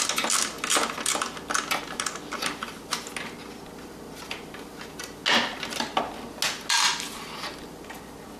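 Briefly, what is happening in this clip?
Screws being backed out of the plastic housing of a Saeco Talea Ring Plus espresso machine with a hand screwdriver.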